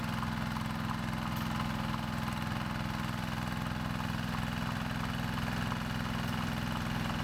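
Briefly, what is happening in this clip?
Single-cylinder diesel engine of a two-wheel hand tractor running steadily under load as it tills rice-field soil.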